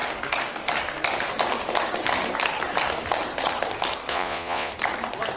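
Audience applause: many hands clapping densely and unevenly, with voices chattering underneath.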